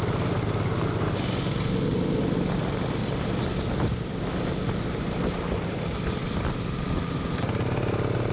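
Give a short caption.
Motorcycle engine running while riding, heard from the rider's own bike, its pitch rising and falling with the throttle.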